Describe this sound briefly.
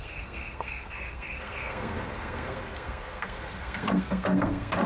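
A few sharp clicks and short buzzes as the push-button starter of a farm pump motor is pressed.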